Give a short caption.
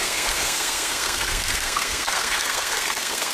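Shallow stream flowing over rocks, with small splashes and drips as hands rinse food in the water.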